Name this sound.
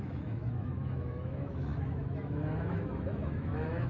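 race car engines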